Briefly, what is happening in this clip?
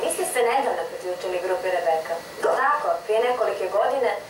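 Speech only.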